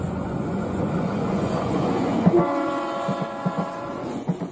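KRL Commuter Line electric train running past, its wheels clacking over the rail joints. About two and a half seconds in, a train horn sounds and holds for nearly two seconds.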